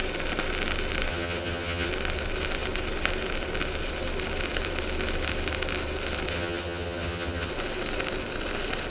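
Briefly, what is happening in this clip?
Stick-welding arc from a NANYA mini inverter welder running a bead on steel plate.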